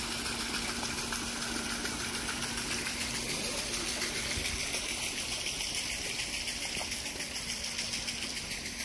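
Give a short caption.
Water splashing and gushing steadily at a small decorative watermill.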